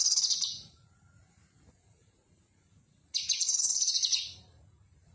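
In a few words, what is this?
leafbird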